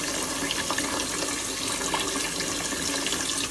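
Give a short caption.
Kitchen tap running steadily into a bowl of water in a stainless steel sink, splashing as lamb trotters are washed by hand, with a few light knocks.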